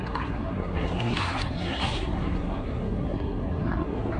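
Steady low rumble of wind buffeting the microphone beside open water, with a splash and slosh of water about a second in.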